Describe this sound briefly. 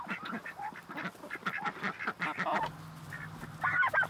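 A mixed flock of domestic turkeys, ducks and chickens calling: scattered short calls, amid many small clicks.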